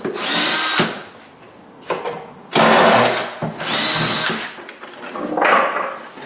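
Cordless drill-driver running in several short bursts, backing screws out of a benchtop router table's cabinet to take it apart.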